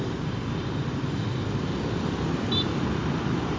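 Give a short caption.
Steady road rumble from riding a motorbike in dense scooter traffic: wind on the microphone mixed with the engines and tyres of the surrounding motorbikes.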